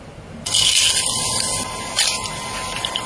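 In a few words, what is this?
cleaver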